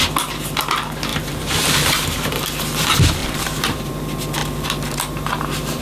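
Plastic clicks and small knocks of a portable cassette player being handled, its cassette lid and buttons worked by hand while working out how the lid opens.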